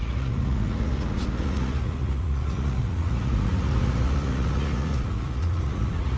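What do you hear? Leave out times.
Kenworth C509 off-highway log truck's Cummins X15 diesel, heard inside the cab, pulling hard through a run of manual gear changes. The engine note climbs and drops with each of about six shifts, and a high whistle rises and falls along with the revs.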